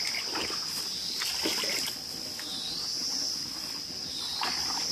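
Insects singing in a steady, high-pitched drone that sags slightly in pitch every couple of seconds, with a few short knocks.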